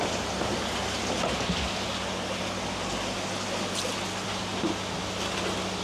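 Steady splashing hiss of water running through koi tanks and their filtration, over a low steady pump hum, with a few light splashes or knocks.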